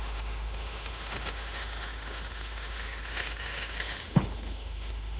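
Hand-held steel concrete edger scraping faintly along the edge of fresh concrete against a timber form, over a steady low rumble, with one short knock about four seconds in.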